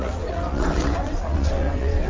cologne, main station, hall
recorded june 6, 2008.- project: "hasenbrot - a private sound diary"